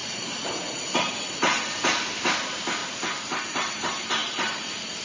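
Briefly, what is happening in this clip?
Factory workshop noise.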